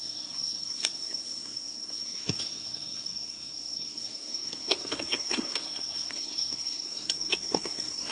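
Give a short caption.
Steady high-pitched insect drone.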